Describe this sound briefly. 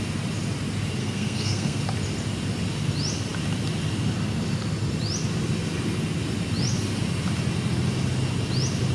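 Outdoor ambience.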